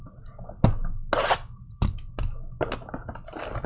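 A shrink-wrapped trading card box handled by gloved hands: a few separate clicks and scrapes, then a denser crackle of the wrap being worked open near the end.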